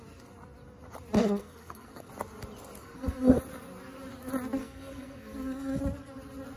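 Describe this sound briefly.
Honey bees from a swarm in a wall buzzing steadily around the microphone.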